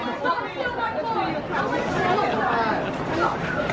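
Indistinct chatter of several voices talking at once, with no single clear speaker.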